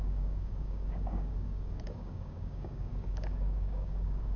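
Two sharp computer-mouse clicks about a second and a half apart, over a steady low hum.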